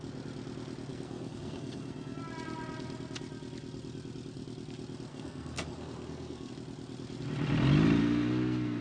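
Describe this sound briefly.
Motorcycle engines idling steadily.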